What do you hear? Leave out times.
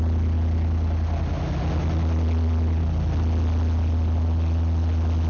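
The 37-foot Topaz boat's engines running under way: a steady low drone over a hiss.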